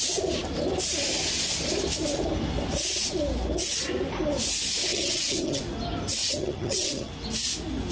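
Domestic pigeons cooing, several low warbling coos overlapping throughout, with repeated bursts of hissing noise.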